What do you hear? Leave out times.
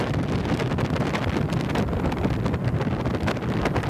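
Wind buffeting the microphone of a handlebar-mounted camera on a moving motorcycle, a steady gusty rush with the motorcycle's running noise underneath.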